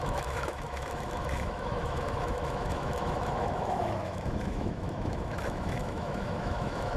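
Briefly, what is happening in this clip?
Wind rushing over the microphone of a camera on a road bike at about 40 km/h, mixed with road tyre noise.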